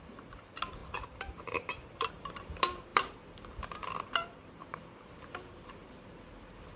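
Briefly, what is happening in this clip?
Light clicks and taps of hard plastic being handled: a plastic food container and two sticks knocked and shifted while rubber bands are stretched around them.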